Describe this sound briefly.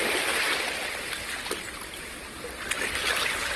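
Small sea waves washing and foaming over a pebble shore, with the splashing of a dog wading through the shallow water.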